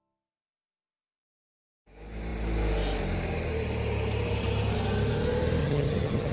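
Silence, then about two seconds in a loud, steady, low engine rumble cuts in suddenly and keeps going.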